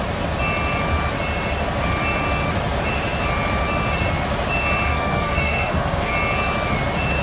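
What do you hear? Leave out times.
A semi-trailer truck's reversing alarm beeps in a steady repeating pattern over the running diesel engine and heavy rain as the truck backs up a slope.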